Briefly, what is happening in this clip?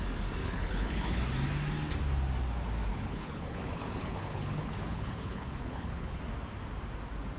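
Road traffic on a city street: vehicles passing in a steady rumble.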